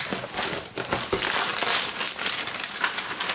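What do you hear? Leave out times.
Gift wrapping paper being torn off a box and crumpled by hand, in crackling, rustling bursts.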